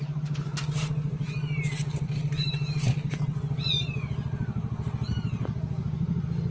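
Several young kittens mewing over and over in short, high calls, over the steady low hum of an engine running. A few knocks and rustles come from the cardboard box they are in as it is handled.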